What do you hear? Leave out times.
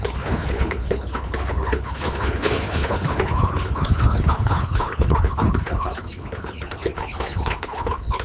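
Flock of chickens clucking as they feed, with many small quick clicks throughout.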